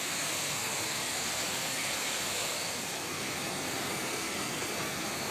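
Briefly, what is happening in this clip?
Waterfall in spate after days of rain, with muddy floodwater pouring over rocks in a steady, loud rush.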